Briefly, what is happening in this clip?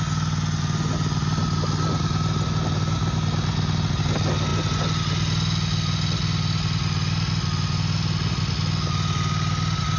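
2004 Ducati 800 SS's air-cooled L-twin engine idling steadily on a test run.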